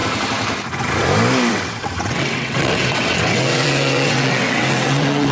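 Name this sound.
motorcycle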